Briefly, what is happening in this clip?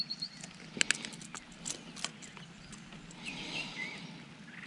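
Scattered close clicks and taps from needle-nose pliers working a hook out of a small largemouth bass's mouth.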